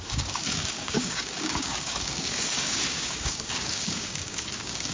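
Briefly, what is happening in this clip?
Irregular rustling and crackling with scattered soft thumps.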